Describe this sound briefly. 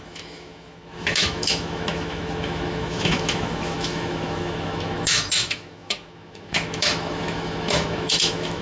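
Click-type torque wrench on car lug nuts, snapping with sharp clicks as each nut reaches the set 110 foot-pounds.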